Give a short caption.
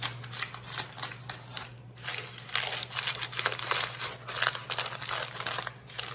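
Parchment paper crinkling and rustling as it is handled in a tart shell, with dry rice rustling against the paper as it fills the shell and is pressed down by hand. A steady low hum runs underneath.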